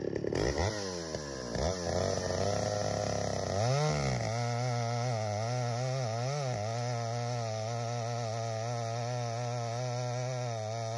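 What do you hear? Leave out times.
Stihl 075 two-stroke chainsaw.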